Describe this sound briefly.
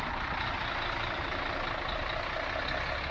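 Mercedes-Benz Actros truck's diesel engine running steadily.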